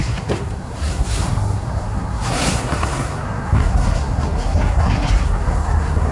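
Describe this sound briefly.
Handling noise: a plastic zip-top bag crinkling and damp sphagnum moss being pulled out of a plastic cup. Scattered light clicks and crackles sit over a steady low rumble.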